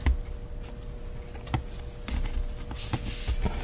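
Scattered light clicks and taps as fingers handle and press a new M.2-style SSD module down into its slot on a MacBook Pro logic board, with a brief rustle about three seconds in. A faint steady hum lies underneath.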